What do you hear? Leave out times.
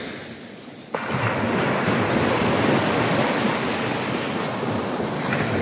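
Small waves breaking and washing up a sandy beach.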